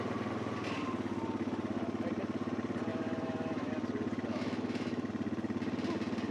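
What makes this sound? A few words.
ATV engine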